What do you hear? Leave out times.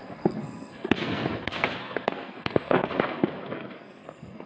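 Aerial fireworks shells bursting one after another, a dense series of sharp bangs, many in quick succession, with crackling between them.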